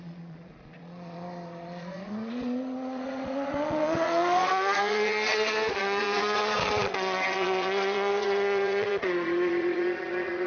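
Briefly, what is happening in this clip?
Suzuki GSX-R1000 superbike's inline-four with a Yoshimura exhaust, lapping the circuit at a distance, its note echoing off the surrounding hills. The pitch sinks as it slows.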